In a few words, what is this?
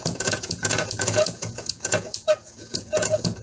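potentiometer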